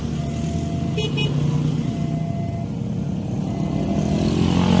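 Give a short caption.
Railway level-crossing warning alarm sounding a regular two-tone signal, alternating high and low notes, over the running of many motorcycle engines as traffic streams across the tracks.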